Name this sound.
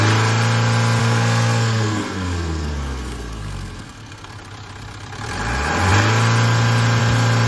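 diesel engine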